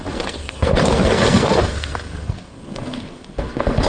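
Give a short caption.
Mountain bike tyres rolling and skidding over loose forest dirt, in several swelling passes over a steady hiss.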